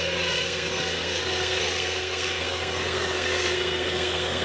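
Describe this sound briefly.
Cat Challenger 765B tracked tractor's diesel engine running steadily under load while pulling a seven-furrow reversible plough.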